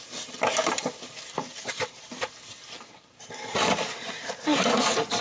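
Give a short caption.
Slime being mixed and squeezed by hand: irregular wet squelching and crackling bursts.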